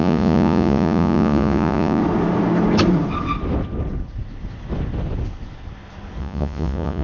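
Electric-driven grain conveyor auger and bin unload running with a steady hum, switched off about two and a half seconds in: a click, then the motor's pitch drops away as it stops. Afterwards, footsteps crunch on gravel.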